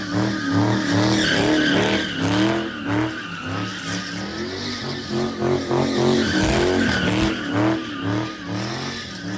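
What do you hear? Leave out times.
Ford Mustang engine revving hard and repeatedly, its pitch rising and falling, while the rear tyres squeal and spin through doughnuts. The squeal swells with each burst of revs.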